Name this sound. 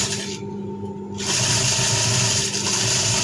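sewing machine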